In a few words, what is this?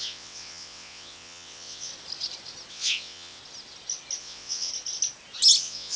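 songbird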